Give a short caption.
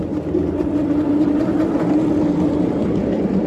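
A 5-inch gauge ride-on miniature locomotive hauling loaded passenger trucks approaches and passes close by.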